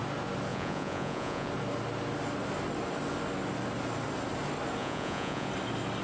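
Corrugated cardboard production line machinery running: a steady, even mechanical noise with a low hum and no separate knocks or clatter.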